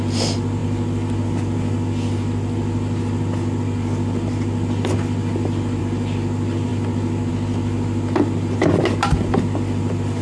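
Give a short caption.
A kitten pawing and scrabbling at a cardboard shoe box: a few scattered soft taps and scrapes.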